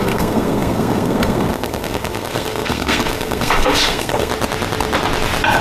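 Fingers scraping blood out along the backbone of a gutted rockfish: a run of faint, rapid wet clicks and scratches, getting denser about halfway through.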